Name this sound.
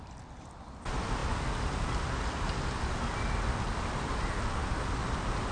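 plastic bag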